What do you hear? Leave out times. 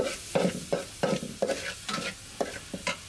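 Metal spoon stirring and scraping spice paste frying in oil in a metal pot.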